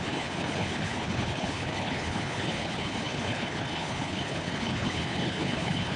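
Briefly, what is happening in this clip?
Steady rushing of a swollen, muddy river in flood, with a faint steady high tone held above it.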